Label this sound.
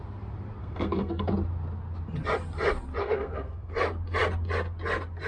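palette knife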